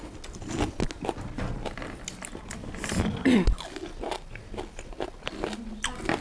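People biting into and chewing raw lemon slices, a string of small crunching and mouth clicks, with two sharper knocks about one and three and a half seconds in.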